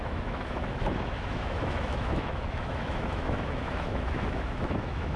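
Wind buffeting the microphone: a steady, loud rumbling rush, heaviest in the low end.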